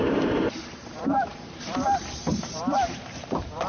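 Geese honking repeatedly, about one call a second. Before them comes a steady rush of wind noise that cuts off suddenly under a second in.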